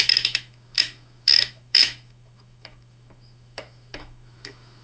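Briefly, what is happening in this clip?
Sharp metal clicks from the stitch-length lever and locking knob of a Brother Window-Matic sewing machine being moved by hand.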